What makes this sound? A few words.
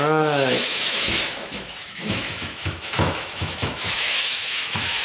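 drywall sander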